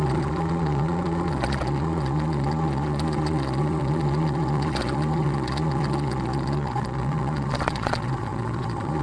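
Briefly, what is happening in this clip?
Motorbike engine running steadily at cruising speed, heard from on board, with occasional light knocks.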